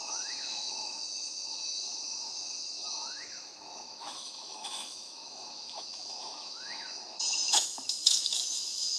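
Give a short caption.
Night-time rainforest insect chorus: a steady high-pitched buzzing and trilling.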